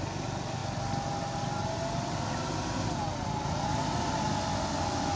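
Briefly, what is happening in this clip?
A distant motor engine running steadily under a hiss.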